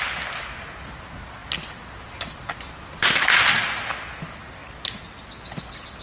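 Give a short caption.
Roller-ski pole tips striking asphalt.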